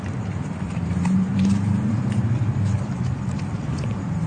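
A vehicle engine running with a low, steady hum, with a few faint clicks.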